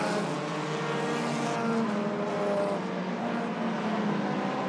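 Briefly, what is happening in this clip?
A pack of pure stock race cars running laps on a short oval. Several engines overlap, their pitch rising and falling again and again as the cars accelerate, lift and pass by.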